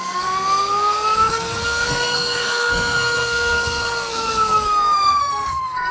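Diatone TOKA 2207.5 2650KV brushless motor spinning a 5-inch three-blade propeller on a thrust stand through a full-throttle ramp. It makes a loud whine that rises in pitch for about two seconds, holds at full throttle for about two more, then falls away as the throttle is brought back to zero.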